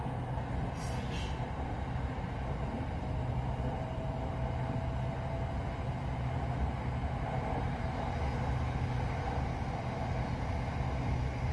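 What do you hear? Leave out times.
Inside the carriage of an SRT Red Line electric commuter train, a Hitachi-built electric multiple unit, running at speed on an elevated track: a steady low rumble and hum from the wheels and running gear.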